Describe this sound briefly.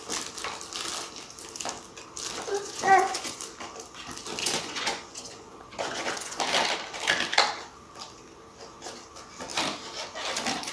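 Clear plastic accessory bags crinkling and small plastic action-figure parts clicking as they are handled.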